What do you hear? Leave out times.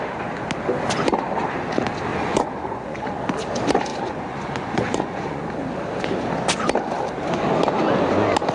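Tennis ball hit back and forth in a long baseline rally on a hard court.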